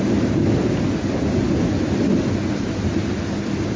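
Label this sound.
thunder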